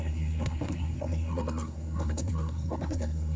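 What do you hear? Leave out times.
Animal calls: a few short high squeaks.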